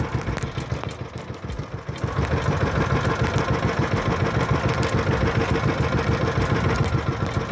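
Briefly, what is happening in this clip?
Boat engine of a motorized outrigger boat running under way, with a fast, even chugging beat.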